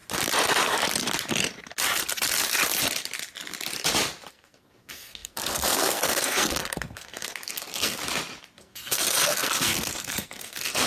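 Plastic bags of LEGO pieces crinkling and rustling as they are handled and pulled out of a box, in irregular bursts with a short pause about four seconds in.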